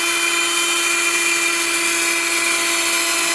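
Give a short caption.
Handheld car vacuum switching on, its small motor spinning up to a steady high whine as it sucks spilled liquid off a rubber floor mat.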